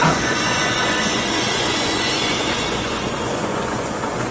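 Wet escarole steadily sizzling and steaming in a hot pot of oil, garlic, pepperoni and cannellini beans. The sizzle eases slowly, and there are a couple of light knocks at the start.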